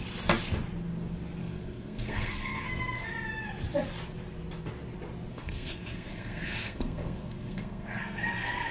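A rooster crowing twice, about two seconds in and near the end, each crow one long call of about a second. A sharp knock a little under half a second in is the loudest sound.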